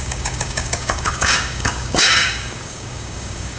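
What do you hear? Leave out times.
Stainless-steel idli moulds and a spoon knocking against a steel plate as steamed idlis are turned out.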